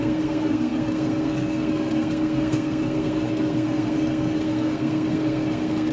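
Bok choy and pork in broth simmering in a wide pan, with a steady hum under the bubbling.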